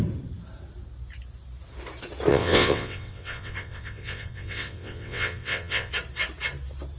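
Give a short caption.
Small metal parts clinking and scraping as U-bolt nuts are fitted by hand onto a Safe-T-Plus steering stabilizer bracket at the tie rod.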